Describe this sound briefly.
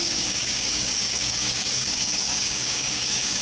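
Chopped raw potatoes sizzling in hot oil in a kadai.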